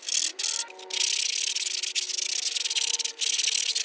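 A brief stretch of abrasive rubbing, then a small corded rotary tool spins up about a second in and sands a 3D-printed plastic part: a steady gritty hiss over a faint motor whine.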